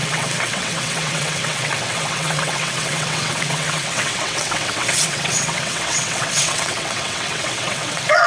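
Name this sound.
rooster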